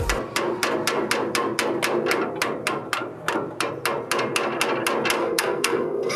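Rapid, even hammer blows, about five a second, tapping a new front CV axle's inner end into the differential to pop its retaining clip into place. The blows stop shortly before the end.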